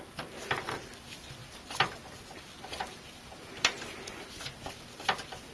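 Small metal clicks and taps of a screw and screwdriver at a graphics card's rear bracket in a PC case, as a bracket screw is being started and won't thread right. The clicks are scattered, with sharper ones about two, four and five seconds in, over faint handling rustle.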